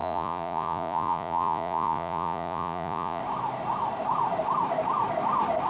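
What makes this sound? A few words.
siren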